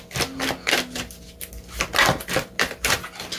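A deck of tarot cards being shuffled by hand: a quick, irregular run of light card clicks and slaps, the loudest about two seconds in.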